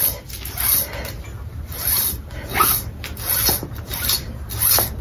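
Rope rubbing as it is pulled through a small sailing pulley block in repeated hand pulls: about seven short, noisy strokes, roughly one a second.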